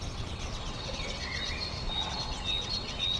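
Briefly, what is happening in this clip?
Dawn chorus of many songbirds singing over one another in spring woodland.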